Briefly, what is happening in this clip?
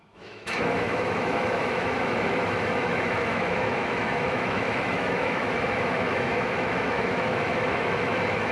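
Steam locomotive No. 40 blowing down its boiler.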